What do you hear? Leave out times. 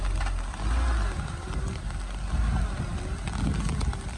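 Loaded sugarcane truck's engine running as it passes close by and pulls away down a muddy track.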